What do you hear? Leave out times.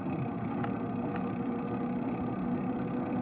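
Motor traffic running close by on a city street: a steady engine hum.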